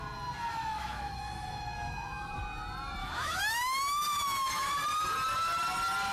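Several fire truck sirens wailing at once, their rising and falling pitches overlapping. About three seconds in, one siren swoops up and gets much louder as a fire truck passes close. Truck engines hum low beneath the sirens.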